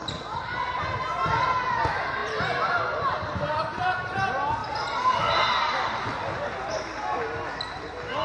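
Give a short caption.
Indoor volleyball rally in a large echoing hall: the ball is struck several times while players call out over a background of many voices.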